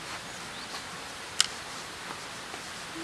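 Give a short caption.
Steady outdoor hiss.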